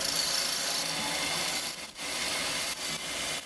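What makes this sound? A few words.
metal lathe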